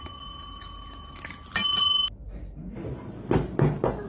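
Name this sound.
desk bell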